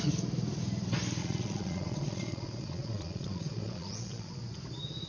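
A small engine running steadily with a low, fast, even pulse, over a steady high-pitched whine.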